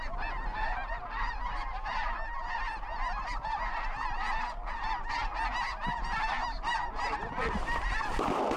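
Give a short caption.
A huge flock of snow geese calling overhead: a dense, unbroken chorus of high honking.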